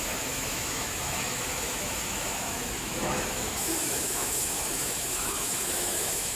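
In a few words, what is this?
hiss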